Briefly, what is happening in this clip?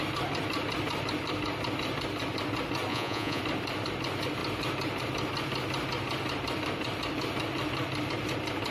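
Stainless-steel preserved-fruit dicing machine running: a steady motor hum under a fast, even chopping beat from its cutting blades as it dices sticky candied fruit into cubes.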